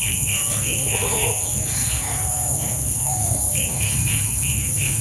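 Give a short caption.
Field ambience.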